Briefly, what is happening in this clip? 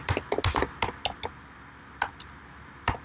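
Typing on a computer keyboard: a few scattered keystrokes.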